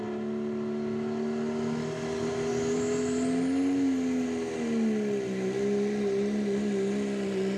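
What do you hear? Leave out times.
Dodge Ram pickup's Cummins diesel engine running flat out under load while pulling a sled.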